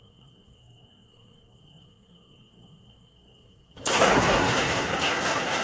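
Night insects chirring softly in a steady high tone. About three and a half seconds in, a sudden loud, harsh noise breaks in and keeps going.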